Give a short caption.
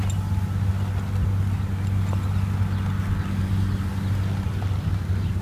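A horse's hooves shifting on a dirt pen floor as it steps its hindquarters around, a few soft thuds over a steady low hum.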